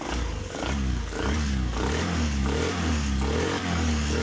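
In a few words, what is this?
scooter engine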